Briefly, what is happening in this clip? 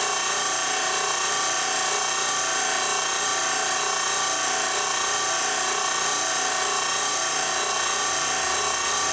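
A steady mechanical whir, like a motor running continuously, with several pitches held throughout.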